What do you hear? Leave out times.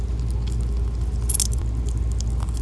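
Lemon pulp squished and torn apart between fingers close to the microphone: small wet crackles and pops as the juice sacs burst.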